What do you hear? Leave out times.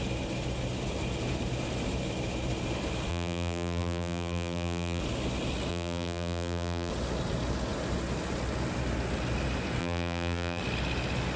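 Massey Ferguson 86 combine harvester running steadily while cutting barley: a low, even engine note with a high whining tone above it that wavers slightly in pitch.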